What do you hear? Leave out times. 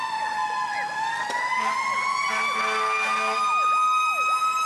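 A fire truck's siren fades and falls in pitch as the truck drives away.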